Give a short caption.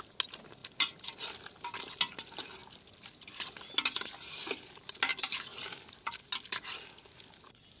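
Metal pots, lids and utensils clinking and scraping together on a cooking stove.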